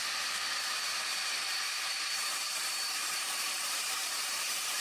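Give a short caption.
Steam locomotive 3016 hissing steadily as steam blows from its open cylinder drain cocks while it moves slowly forward. A faint high whine comes and goes above the hiss.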